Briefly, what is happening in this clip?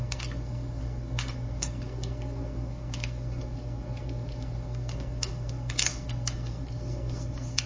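Scattered light metallic clicks and ticks as a Seiko 5's threaded caseback is turned down by hand onto the watch case, over a steady low hum.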